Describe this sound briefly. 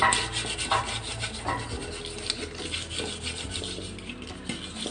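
An empty medicine blister pack scrubbed hard against the inside of a stainless steel pot, making repeated rasping, scraping strokes as it lifts off stuck-on dried milk or tea residue.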